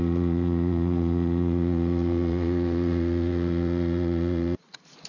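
Small boat's outboard motor running at a steady speed, a constant drone that cuts off suddenly about four and a half seconds in.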